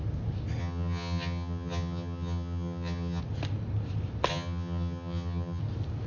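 Steady low hum with scattered light clicks and taps, about a dozen in all, the sharpest one about four and a half seconds in.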